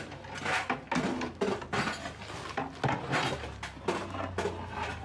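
A long stirring paddle knocking and scraping against a large metal cooking pot as a thick tapioca and beef curry is stirred: irregular sharp clanks, the loudest about two and a half seconds in.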